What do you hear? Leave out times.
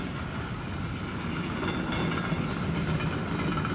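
Two trains passing over the level crossing in turn.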